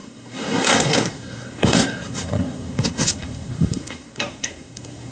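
Scattered knocks and clicks of a phone being handled and swung around, the sharpest about a second in and again near two seconds.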